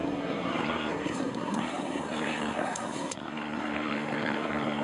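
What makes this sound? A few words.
airplane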